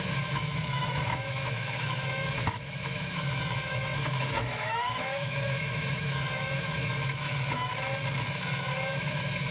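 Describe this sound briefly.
Caterpillar 297C compact track loader's diesel engine and hydraulics running hard as it drives a front-mounted hydraulic bush hog through brush: a steady drone with a high whine. Its pitch sags and recovers several times as the cutter takes on load.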